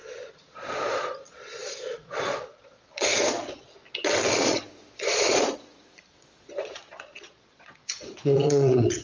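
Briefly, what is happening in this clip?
A person slurping up forkfuls of instant Maggi noodles.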